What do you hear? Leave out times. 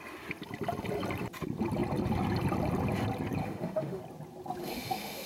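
Scuba diver breathing through a regulator underwater.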